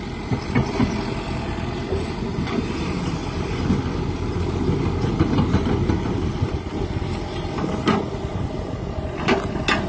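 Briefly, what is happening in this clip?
Tracked hydraulic excavator's diesel engine running under load as the bucket digs in the canal.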